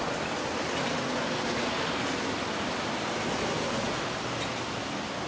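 Steady rushing noise of road traffic on a busy street, swelling slightly in the middle.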